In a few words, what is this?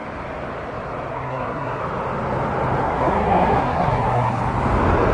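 jet engine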